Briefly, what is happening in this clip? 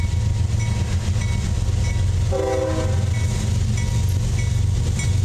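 Lead CSX GE ES40DC diesel-electric locomotive and trailing units running loud under load as they pass close by, pulling the train out of the siding, with a steady low engine drone.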